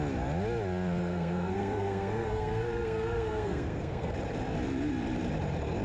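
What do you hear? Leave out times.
Husqvarna FC250 four-stroke single-cylinder motocross engine, heard on board from a GoPro as the bike is ridden hard around a track. Its pitch climbs and drops over and over as the throttle is opened and closed.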